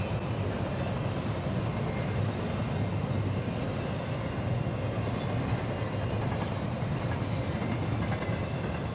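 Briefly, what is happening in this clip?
Double-stack intermodal well cars rolling past, their steel wheels on the rails making a steady, unbroken noise.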